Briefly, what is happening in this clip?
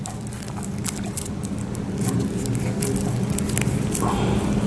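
Soft rustling and light irregular ticking of a thin coiled lavalier microphone cable being pulled apart and handled between the fingers.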